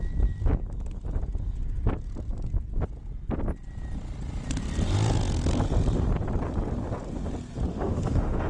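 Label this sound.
motorcycle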